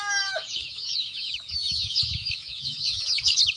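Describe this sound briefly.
A large flock of young native (naatu) chickens peeping densely and without pause.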